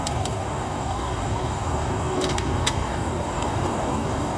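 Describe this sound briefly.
Steady low rumble, with a few light clicks and taps as the air pump's plastic diaphragm housing and parts are handled and pressed into place.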